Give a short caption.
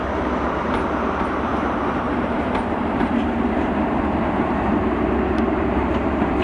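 GWR Class 43 High Speed Train passing, its Mark 3 coaches rumbling over the rails with scattered clicks from the wheels crossing rail joints.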